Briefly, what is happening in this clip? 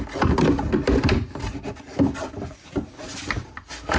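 Hard plastic engine cover of a Chevy Cobalt's Ecotec engine being handled and fitted back into place.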